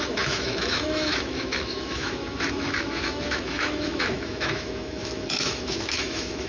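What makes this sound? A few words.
scissors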